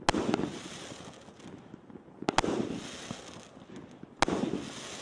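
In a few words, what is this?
fireworks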